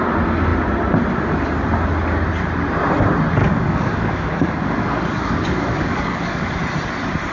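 Distant fireworks going off: a few sharp bangs, the clearest about three and a half and four and a half seconds in, over a steady low rumble of city background noise.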